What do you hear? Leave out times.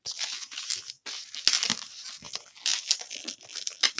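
A pink 260 latex modelling balloon being twisted and worked by hand: the rubber squeaks and rubs against itself in irregular bursts, with a few sharp clicks, as a bubble's end is twisted onto the ear twist.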